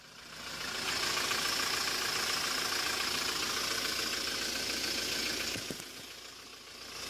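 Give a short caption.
Refrigeration unit of a 2007 Hyundai Porter II refrigerated truck running with the engine idling.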